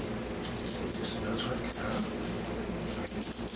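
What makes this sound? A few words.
dog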